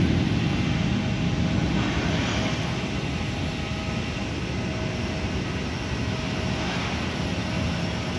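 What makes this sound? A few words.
jet airliner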